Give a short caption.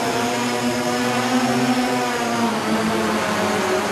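Quadrotor propellers buzzing steadily in flight, a whine of several stacked tones over a hiss.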